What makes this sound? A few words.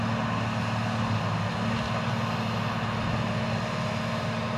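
drill rig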